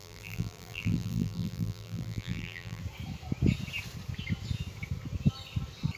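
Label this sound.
bird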